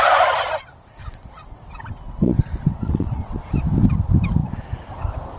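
A recorded turkey gobble from a squeezed turkey plush toy's sound chip, its last squawk ending about half a second in; after a short lull there is low rustling handling noise from hands working the plush, and a fresh gobble starts at the very end.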